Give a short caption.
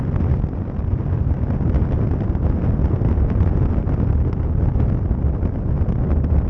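One Design aerobatic plane's propeller engine running through the landing rollout, with steady, heavy wind and propwash buffeting rumbling on the cowl-mounted camera's microphone.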